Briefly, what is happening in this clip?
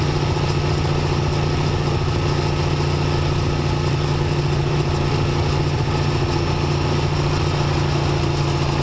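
Aprilia Tuono V4 1100 RR's 65-degree V4 engine running at a steady, nearly unchanging engine speed while the motorcycle cruises, heard from on board the bike.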